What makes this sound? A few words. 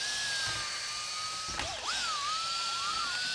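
cordless drill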